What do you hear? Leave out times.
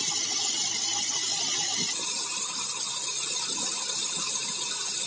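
Electric rotary hammer drilling into a wall in hammer mode, running steadily under load.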